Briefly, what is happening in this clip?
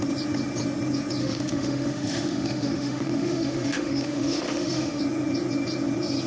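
Truck diesel engine idling steadily.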